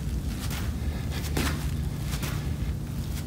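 Sneakers landing on artificial turf during side-to-side jumps: a few soft landings about two seconds apart, over a low steady hum.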